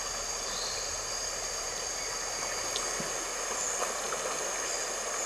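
Steady Amazon rainforest riverside ambience: an even hiss of flowing water with a couple of steady high-pitched tones held throughout, and a few faint ticks.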